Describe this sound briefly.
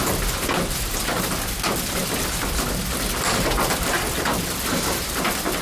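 Steady rain falling, with irregular drip ticks scattered through it.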